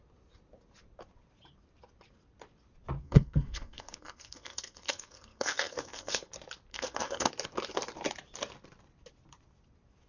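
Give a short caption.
Foil baseball card packs being torn open and their wrappers crinkled, in three spells of tearing and rustling with quiet gaps between.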